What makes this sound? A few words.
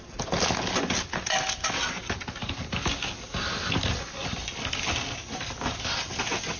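wood siding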